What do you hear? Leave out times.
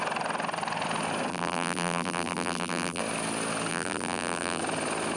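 Rescue helicopter hovering: a steady, loud rush of rotor and turbine noise.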